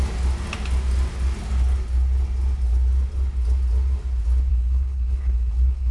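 The newly fitted engine of a Pontiac Trans Am KITT replica runs at idle with a loud, low, pulsing rumble that stops abruptly just before the end.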